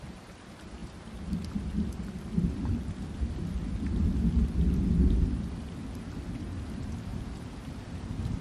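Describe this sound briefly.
Heavy rain falling steadily, with two long rolls of thunder rumbling low.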